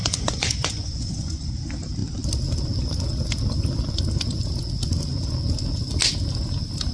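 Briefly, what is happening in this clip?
Wood campfire burning: a low steady rumble with sharp crackles and pops at irregular intervals.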